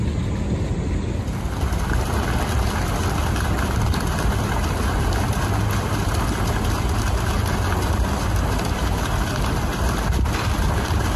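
Garden fountain jets splashing steadily into a long reflecting pool, the water noise swelling about one and a half seconds in, over a low rumble. A brief thump near the end.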